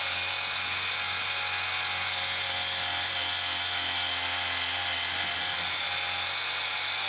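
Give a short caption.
Jet boat's capstan winch running steadily under load, hauling a large moose carcass up on its line: a continuous motor whine over a low hum.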